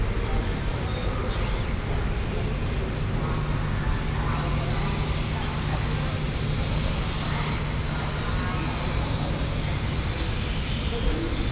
THSR Hsinchu Station, Zhubei, Hsinchu County - In the square
In the square outside the station, Station Message Broadcast sound, Building the sound of construction
Zhubei City, Hsinchu County, Taiwan, 17 January 2017, ~10:00